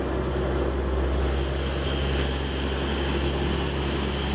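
Hino box truck's diesel engine running steadily with a deep hum as it drives along, with tyre noise on the wet road.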